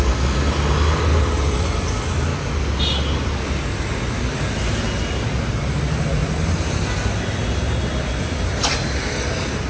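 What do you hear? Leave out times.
Street traffic: a steady rumble of passing cars.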